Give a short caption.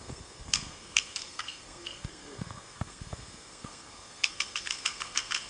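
Distant paintball markers firing.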